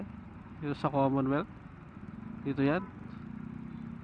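A man singing short wordless 'yu yu' phrases inside a motorcycle helmet, twice, with a steady low motorcycle and traffic hum underneath.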